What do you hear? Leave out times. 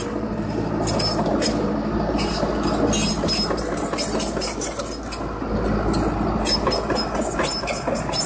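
Case 650K crawler dozer's diesel engine running while its steel tracks clank and rattle over the sprockets and rollers as it moves.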